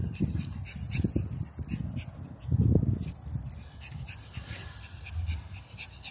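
Small dog panting, over a low rumbling noise that swells briefly about three seconds in.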